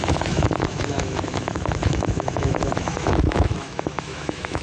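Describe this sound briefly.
Handling noise on a phone: fingers rubbing and tapping over the microphone make a dense, irregular crackle of clicks.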